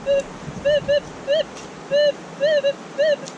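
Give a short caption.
Gold-prospecting metal detector giving a target signal.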